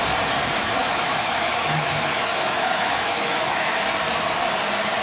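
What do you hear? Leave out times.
LNER Class A4 Pacific No. 60009 Union of South Africa standing with steam blowing off from its safety valves: a loud, steady hiss.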